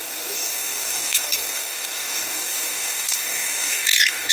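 Hands sprinkling grated mozzarella onto pide dough on a parchment-lined baking tray: a few faint clicks, then two short crinkly rustles near the end.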